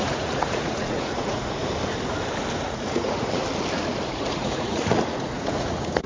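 Choppy harbour water lapping and splashing against moored boats and the stone quay, with wind on the microphone. A short knock comes about five and a half seconds in, after which the sound turns duller.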